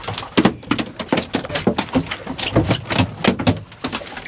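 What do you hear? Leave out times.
Freshly landed dorado (mahi-mahi) flopping on a fiberglass boat deck, its body and tail slapping in a rapid, irregular run of knocks.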